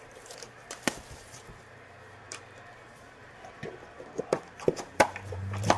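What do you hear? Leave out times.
Scattered taps, knocks and rustles from a cardboard trading-card box and its foil packs being handled on a tabletop as the box is opened and the packs are taken out.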